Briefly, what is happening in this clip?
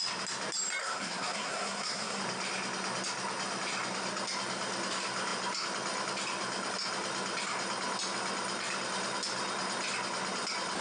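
Workshop lathe running steadily while a hand-held cutting tool scrapes against a spinning metal pan, with scattered clicks from the tool.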